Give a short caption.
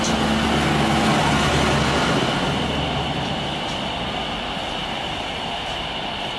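Jet engines of a Boeing 737-500 on final approach and flare.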